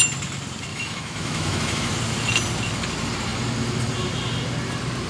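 A sharp metallic clink just after the start as steel gears in the Ape auto gearbox are set and handled, then a fainter click a couple of seconds later. Both come over a steady low vehicle hum.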